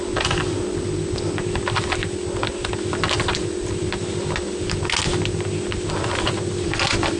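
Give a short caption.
Plastic Rubik's Cube clicking as its layers are twisted by hand, in irregular runs of quick clicks with short pauses between them.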